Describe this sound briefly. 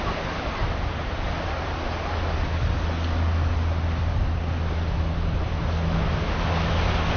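Small waves washing onto a sandy beach, with wind buffeting the microphone. A steady low hum runs underneath.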